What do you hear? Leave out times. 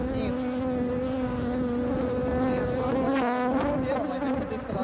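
Honeybees buzzing around an opened hive as its comb frames are lifted out, a steady, close hum.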